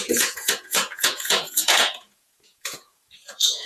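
A deck of oracle cards shuffled by hand: a quick run of about a dozen crisp card slaps over two seconds, then stopping.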